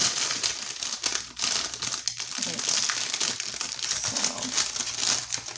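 Clear plastic wrapping crinkling continuously as it is handled and pulled off a cardboard card box.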